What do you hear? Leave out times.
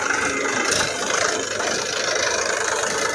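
Mahindra 265 DI tractor's three-cylinder diesel engine running steadily.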